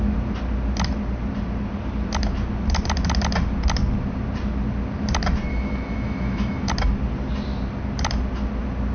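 Computer keyboard and mouse clicking in scattered single clicks, with a quick run of about eight keystrokes about two and a half seconds in, over a low steady hum.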